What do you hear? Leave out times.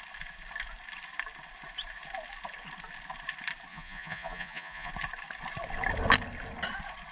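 Underwater sound through a GoPro housing.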